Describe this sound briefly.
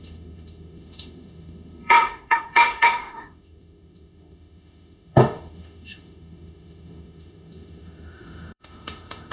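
Boondi frying in ghee in a steel wok with a faint sizzle, while a perforated steel ladle clinks against the wok to drop gram-flour batter.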